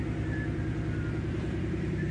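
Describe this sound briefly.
IFA 6VD14 six-cylinder marine diesel engine running with the boat under way, a steady deep drone.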